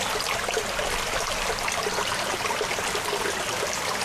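Small, low-running creek trickling steadily over rocks, a soft constant rush of water with faint scattered ticks.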